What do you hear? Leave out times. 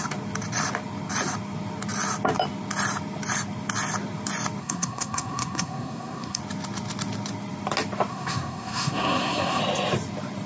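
Dishes and utensils clinking and knocking at irregular intervals.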